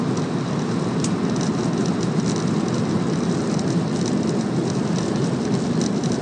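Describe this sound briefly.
Steady cabin noise of a jet airliner on its landing approach: engine and airflow noise heard from inside the cabin.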